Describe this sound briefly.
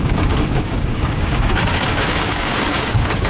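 Wooden roller coaster train rattling along its track and climbing the chain lift hill, with a rapid, steady clacking.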